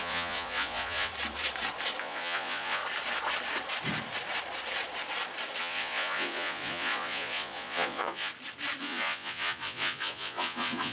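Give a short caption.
Stiff-bristled push broom scrubbing a soapy, wet rug in rapid back-and-forth strokes, the bristles rasping over the pile.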